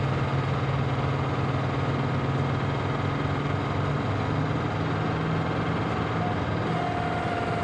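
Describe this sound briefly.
Loud, steady engine noise inside a hardened aircraft shelter.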